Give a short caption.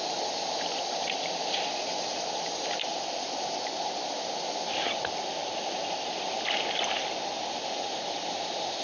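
River water rushing steadily over rocks and shoals.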